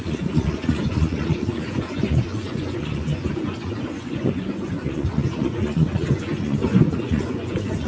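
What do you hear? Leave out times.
Steady low rumble of background noise picked up over open video-call microphones, with no distinct event standing out.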